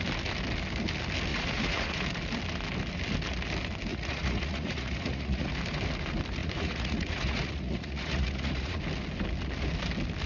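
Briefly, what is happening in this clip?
Heavy rain pelting the windshield and roof of a moving car, heard from inside the cabin, over a steady low rumble of the car on the wet road.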